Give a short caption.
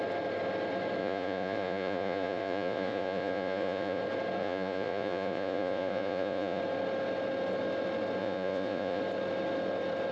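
JFMT metal lathe running, its gearhead giving a steady whine as the chuck turns a long shaft between centres.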